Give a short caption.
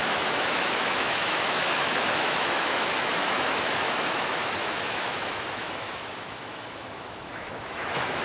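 Ocean surf breaking and washing up a beach in a continuous hiss that swells and ebbs.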